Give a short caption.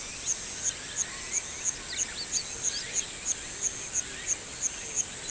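Rural summer-morning ambience.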